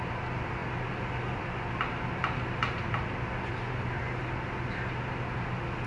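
Steady low machine-like hum and hiss. Four short, sharp chirps come a little past halfway, in quick succession.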